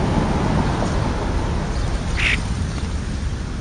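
A bird gives a single short call about two and a half seconds in, over a steady low outdoor rumble.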